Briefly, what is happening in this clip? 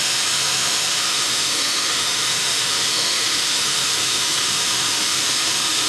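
Metabo cordless drill running steadily, driving a hole saw through stainless steel pipe under a Snapdrill automatic-feed attachment. The motor's whine and the hiss of the saw cutting metal hold an even level throughout.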